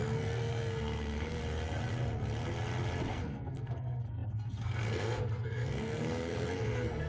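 Mini-class demolition derby car's engine revving hard, heard from inside the stripped-out cabin, its pitch rising and falling as the throttle is worked. It eases off briefly about three and a half seconds in, then picks up again.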